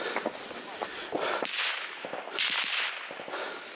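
Gunfire during a firefight: one sharp crack about one and a half seconds in, then three in quick succession about a second later, over footsteps and rustling through dry wheat.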